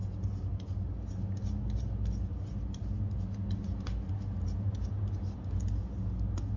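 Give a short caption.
Fingertips patting and rubbing on skin coated in gel, close to the microphone, making small irregular clicks and light scratchy sounds over a steady low hum.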